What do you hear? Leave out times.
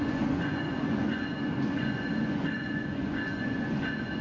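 Amtrak train at the station giving a steady low hum throughout.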